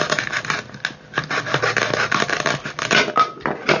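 A plastic toy knife cutting through a velcro-joined toy tomato, the velcro crackling and ripping in quick clicks. The loudest rip comes a little after three seconds in, as the halves pull apart.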